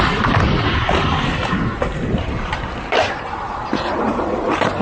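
Skateboard wheels rolling on concrete, then two sharp clacks of the board: the tail popping off the ground a little after three seconds in, and a louder smack as it lands near the end.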